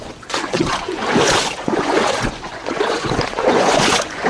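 Footsteps over stones and rustling of grass and brush as someone walks along a riverbank, in irregular noisy surges.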